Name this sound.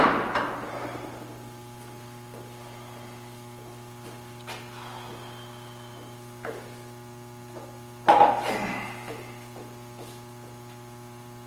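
dumbbells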